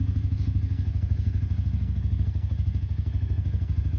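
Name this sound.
motorcycle exhaust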